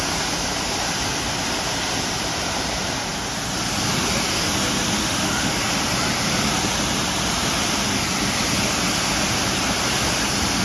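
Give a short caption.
Water gushing uncontrolled from a fire hydrant sheared off by a vehicle, a tall column of spray raining down in a steady rush, with its valve not yet shut off.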